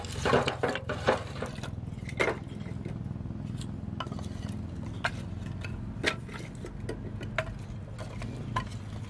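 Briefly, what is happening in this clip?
Cooking pots and utensils knocking and clinking now and then.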